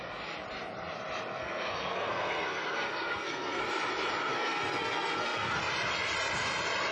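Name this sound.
model jet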